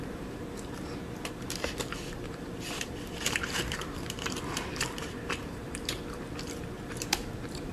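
Close-up mouth sounds of chewing a cinnamon crunch bagel: crunching with sharp wet clicks, busiest around the middle, over a faint steady hum.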